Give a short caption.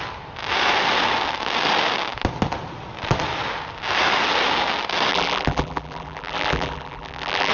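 Aerial firework shells bursting in a display: a quick series of sharp bangs.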